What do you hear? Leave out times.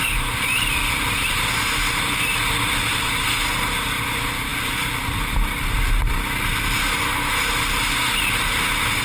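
ATV engine running under way across sand.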